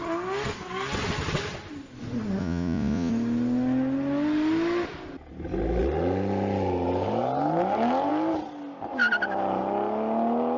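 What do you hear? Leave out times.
A run of short clips of straight-six car engines revving hard and accelerating, one car after another.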